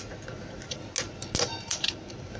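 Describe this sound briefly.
Small precision screwdriver clicking and scraping against the screws and plastic midframe of a Lenovo A6020 smartphone as its screws are undone.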